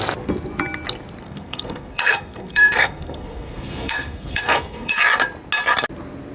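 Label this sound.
spoon and bowl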